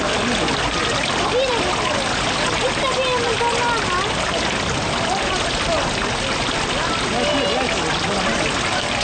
wiesbaden, kochbrunnenplatz: fountain - the city, the country & me: fountain
the city, the country & me: may 6, 2016